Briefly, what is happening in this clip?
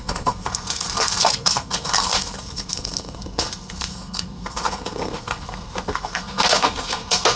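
Sealed foil trading-card packs being handled and stacked on a table: crinkling wrappers and quick clicks and taps, in three bursts.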